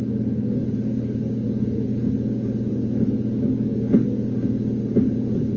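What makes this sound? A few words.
hum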